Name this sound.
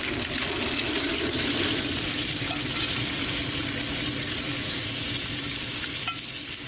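frying bacon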